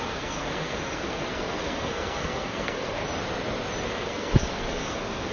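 Steady outdoor forest ambience, an even hiss-like background with faint short high chirps of insects scattered through it. One low thump stands out about three-quarters of the way through.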